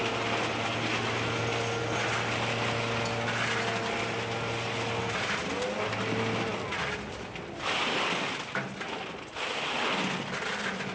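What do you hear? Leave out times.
Gas leaf blower running at full throttle with a steady high engine note, blowing dust off a pickup truck bed.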